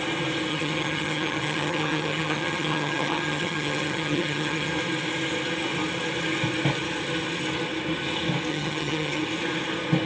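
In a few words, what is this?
running water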